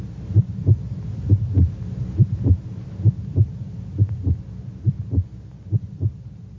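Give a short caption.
Crickets chirping briefly.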